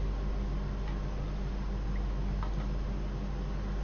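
Steady low hum and hiss of a gas stove burner turned up high under a steel pot of rice and water coming to the boil, with a few faint clicks.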